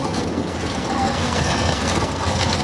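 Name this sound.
car engine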